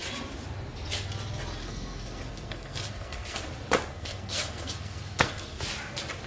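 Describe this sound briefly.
Scattered taps and scuffs on concrete from flip-flop footsteps and a small toy ball being kicked about.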